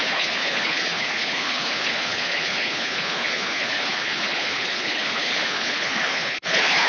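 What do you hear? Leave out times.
Rain pouring down onto trees and plants, a steady hiss.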